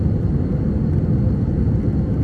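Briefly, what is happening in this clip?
Steady cabin noise of an Airbus A321-231 climbing after takeoff, heard from a window seat: its IAE V2500 turbofan engines and the rush of air along the fuselage blend into a dense, even low rumble, with a faint thin whine above it.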